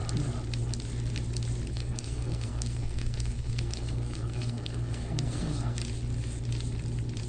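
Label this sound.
back massage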